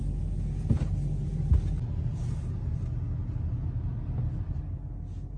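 Steady low rumble and hum of a boat's machinery heard inside the cabin, with two sharp knocks about a half and one and a half seconds in.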